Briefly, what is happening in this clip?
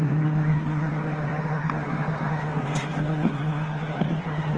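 John Deere 200LC excavator's diesel engine idling steadily.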